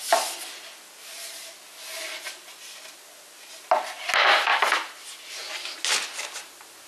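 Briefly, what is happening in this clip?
Particleboard bookcase panels being handled and shifted: irregular wooden knocks and scrapes.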